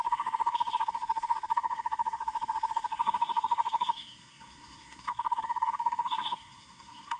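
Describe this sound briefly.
Takur bukit barbet calling.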